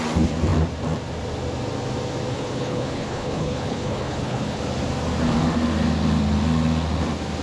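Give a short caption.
Pressure washer running: a steady motor hum under the hiss of the water jet, with the hiss swelling and dipping as the spray moves.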